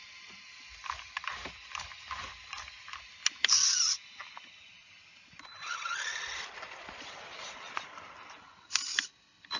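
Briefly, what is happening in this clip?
Maverick Strada SC's brushless electric motor whining at high revs as it spins the rear wheels with the front wheels locked, a line-lock burnout.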